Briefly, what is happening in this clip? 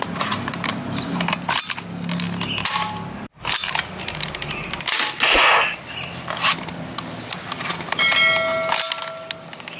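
Unboxing handling noise: a cardboard box and plastic packaging rustling and crinkling as they are opened. Scattered sharp clicks and knocks come from a plastic foam-dart blaster being handled and loaded.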